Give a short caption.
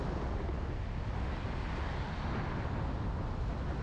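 Wind buffeting the microphone of a camera on a moving car, mixed with road and tyre noise.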